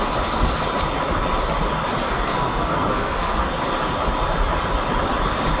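Steady background noise of the recording between spoken lines: a low rumble and hiss with a faint steady tone, and one soft click about half a second in.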